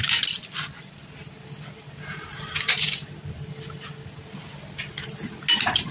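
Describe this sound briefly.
Metal fluted pastry wheel clinking and rattling in three short bursts as it is run across the dough on a hard counter.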